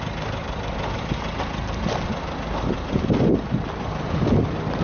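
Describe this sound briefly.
Nissan Figaro's 1.0-litre turbocharged four-cylinder engine idling steadily, mixed with wind buffeting the microphone.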